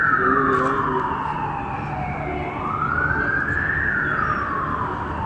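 Emergency-vehicle siren in a slow wail: the pitch rises over about a second, then falls over two to three seconds, and the cycle repeats about every four seconds.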